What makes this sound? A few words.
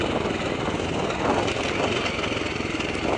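dirt bike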